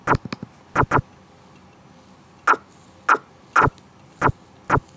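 Computer keyboard keys clicking: single sharp keystrokes a half-second or so apart, a pair close together near the start and again about a second in.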